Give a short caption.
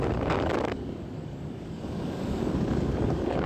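Heavy wind buffeting on the microphone of a vehicle moving along a road, rising and falling in irregular gusts, with a vehicle's running noise underneath.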